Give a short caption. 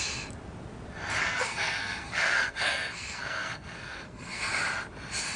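A person breathing heavily.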